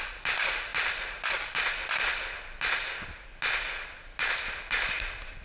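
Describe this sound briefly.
A string of about twenty gunshots from a shooter running a match stage, heard from a distance, each a sharp crack with a short echo, fired in quick runs with brief pauses between.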